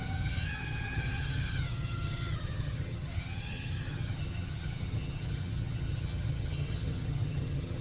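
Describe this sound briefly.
Rotor X Atom 120 micro FPV racing quad's brushless motors and propellers whining, the pitch climbing and sagging with throttle.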